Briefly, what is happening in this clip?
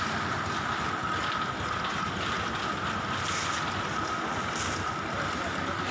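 Steady machine noise with a constant high whine, running evenly throughout.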